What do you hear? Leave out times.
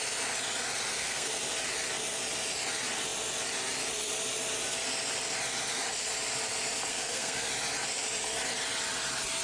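Shark vacuum running with its crevice tool, a steady motor whine, as it sucks confetti and sequins off carpet with a crunching rattle of debris going up the nozzle.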